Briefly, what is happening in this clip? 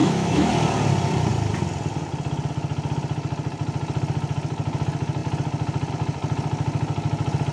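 Suzuki Raider 150's single-cylinder four-stroke engine running at idle.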